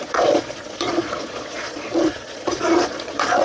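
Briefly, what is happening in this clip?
Chicken curry simmering in an aluminium kadai on a gas burner, a steady low bubbling hiss.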